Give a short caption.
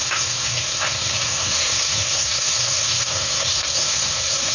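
Sliced onions sizzling steadily in hot oil in a non-stick kadai, with occasional light clicks and scrapes of a spatula stirring them.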